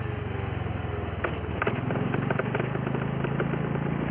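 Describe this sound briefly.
A small motorbike engine running while riding, its pitch rising and falling with the throttle, under a steady rushing noise.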